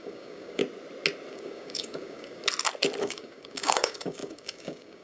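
Clear adhesive tape being peeled off a probe's inner assembly, crackling in scattered snaps with two longer runs of crackling about two and a half and three and a half seconds in.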